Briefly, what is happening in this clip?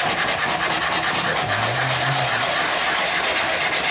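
Sandpaper rubbed by hand in fast back-and-forth strokes along the raw, layered edge of a plywood panel, a steady dry rasping.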